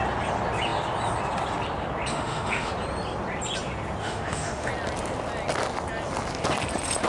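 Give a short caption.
Footsteps on gravel track ballast.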